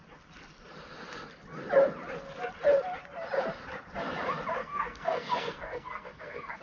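A pack of hunting hounds baying and yelping as they chase a rabbit, many short overlapping calls, loudest about one and a half and two and a half seconds in.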